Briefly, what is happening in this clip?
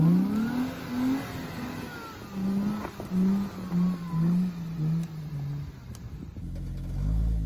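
Jeep Wrangler rock crawling: the engine revs up and falls back again and again in short throttle bursts as the Jeep works its way over the rocks, with a couple of brief lulls.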